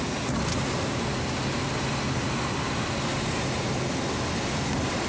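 Comco Ikarus C42B ultralight's engine and propeller running, heard from inside the cockpit as the aircraft rolls along the runway, with a loud, steady rushing noise over a low drone.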